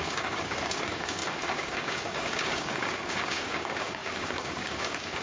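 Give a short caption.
Heavy rain pouring down, a steady rush dense with sharp taps of large drops and a few hailstones striking paving and roofs.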